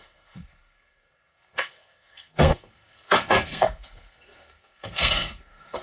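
Brad nailer firing nails into wooden window casing: two loud sharp shots about two and a half seconds apart, with several smaller knocks around them.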